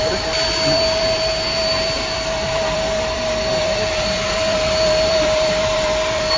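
Handheld electric disinfectant sprayer running steadily, its motor blowing sanitiser mist out through a hose to disinfect a vehicle: a steady whine over a rushing hiss.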